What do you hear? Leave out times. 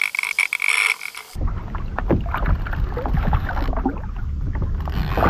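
Underwater sound from a camera rigged on the fishing line: a faint hiss with irregular clicks, knocks and brief tones.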